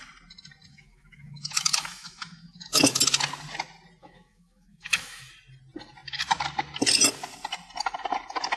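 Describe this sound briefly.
Handling noise from assembly work: irregular clicks, taps and clinks of small tools and metal parts against a clear plastic bottle, with stretches of softer rubbing and scraping between them.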